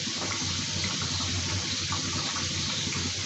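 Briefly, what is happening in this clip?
Sattu-stuffed litti deep-frying in hot oil in an iron wok: a steady sizzle with many small crackles and pops, over a low steady hum.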